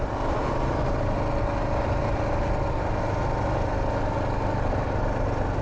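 Kawasaki KLR 650's single-cylinder four-stroke engine running steadily at a low, even pace while the bike is ridden.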